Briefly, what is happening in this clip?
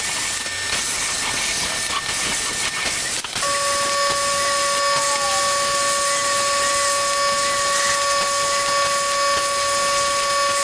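Plasma cutter arc hissing as a CNC plasma table cuts 3/16-inch mild steel.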